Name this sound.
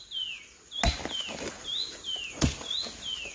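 hoe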